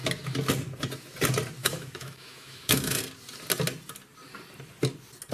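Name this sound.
circuit board handling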